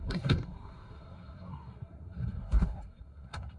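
Tesla Model X's power liftgate closing: a knock, then an electric motor whining with a pitch that rises and falls as the gate lowers, then a heavy thump near two and a half seconds in as it shuts, and a short click after.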